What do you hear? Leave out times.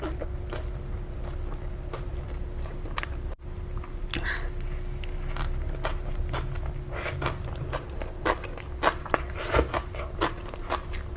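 Close-miked eating of bun pizza: bites into soft bread with frequent sharp clicks and crunches of chewing, over a faint steady hum.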